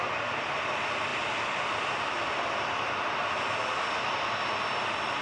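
Boeing 737-800's twin CFM56-7B turbofan engines running at taxi thrust: a steady jet rush with a thin high whine, unchanging throughout.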